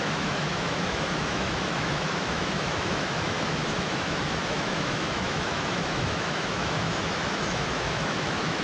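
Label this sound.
river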